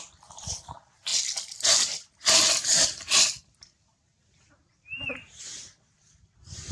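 Young monkeys making a string of short, breathy, noisy calls, about one or two a second and loudest between one and a half and three and a half seconds in. Two brief high squeaks come in, one at the very start and one about four and a half seconds in.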